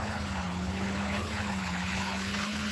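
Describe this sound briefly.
Toyota Calya's engine running at high revs as the car climbs a steep loose-gravel slope, its pitch wavering up and down, under a gravelly hiss of tyres on loose stones that grows louder as it approaches.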